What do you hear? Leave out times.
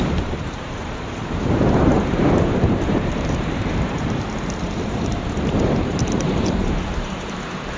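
Outdoor city-street ambience: a low, rushing noise that swells and fades, with faint light ticks over it.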